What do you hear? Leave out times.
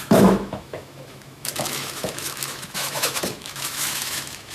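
Clear plastic bags crinkling and rustling in irregular bursts as plastic-wrapped statue parts are handled in a styrofoam packing tray.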